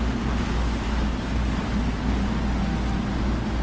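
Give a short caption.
Catamaran motoring at sea: a steady low engine drone with water rushing past the hulls and through the wake.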